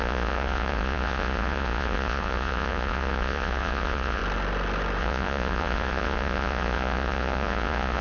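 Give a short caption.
Steady drone of a vehicle engine at motorway cruising speed, with road and wind noise.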